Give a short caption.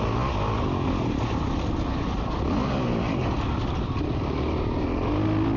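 Honda CRF450 dirt bike's single-cylinder four-stroke engine ridden hard, revving up and dropping back again and again with the throttle.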